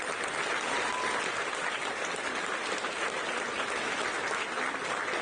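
Audience applauding: dense, many-handed clapping that sets in at once and holds steady.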